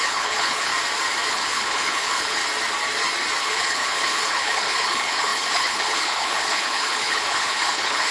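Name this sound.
stand mixer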